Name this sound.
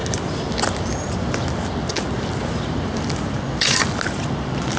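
outdoor ambience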